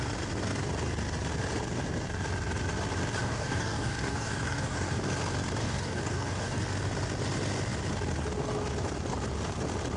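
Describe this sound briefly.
1995 Honda Transalp XL600V's V-twin engine running steadily at low road speed, with wind and riding noise over it.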